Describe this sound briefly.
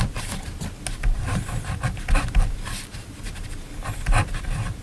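Pen writing on paper: a faint, irregular run of short scratching strokes as a word is written out by hand.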